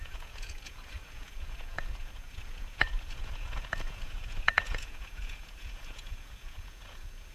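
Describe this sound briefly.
Bicycle rolling along a dirt path: a steady low rumble of the tyres on the ground.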